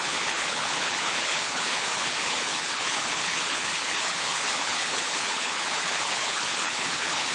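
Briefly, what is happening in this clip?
Steady hiss of rain falling.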